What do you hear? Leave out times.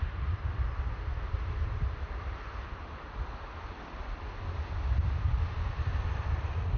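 Boeing 737 MAX 8's CFM LEAP-1B jet engines running at taxi power, a steady jet whine over a low rumble.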